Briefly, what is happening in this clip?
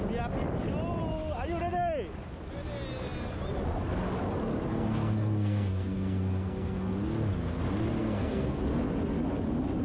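Sea-Doo jet ski running under way, its engine pitch stepping up and down several times as the throttle changes, with water rushing and spraying in the wake and wind buffeting the microphone.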